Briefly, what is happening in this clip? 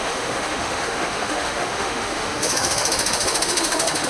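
Crested jay (cililin) calls over steadily flowing water.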